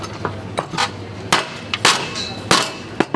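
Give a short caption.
Butcher's meat cleaver chopping on a chopping block: sharp, irregular chops, sometimes two in quick succession, ending a little before the close.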